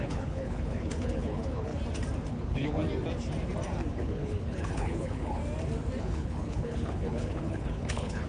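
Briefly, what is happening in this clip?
Indistinct chatter of people's voices in the background, over a steady low rumble, with a few light clicks.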